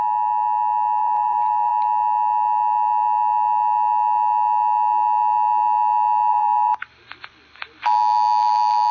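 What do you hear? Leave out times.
Emergency Alert System attention signal: a steady two-tone alert beep near 1 kHz, heard through a computer's speakers from a radio web stream.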